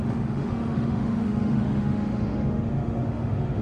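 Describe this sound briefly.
Stationary MTR M-Train metro car with its doors open, its onboard equipment giving a steady hum with a constant low tone.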